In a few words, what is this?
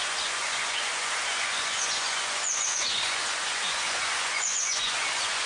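bird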